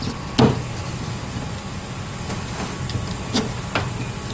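A sharp click about half a second in, then a few fainter clicks and taps near the end, as a windshield wiper blade is worked onto its wiper arm, over a steady low hum.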